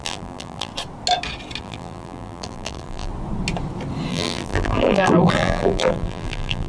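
Snap-off utility knife blade being slid out, a quick run of ratcheting clicks near the end. A louder scraping clatter comes a couple of seconds before, with faint scattered clicks earlier on.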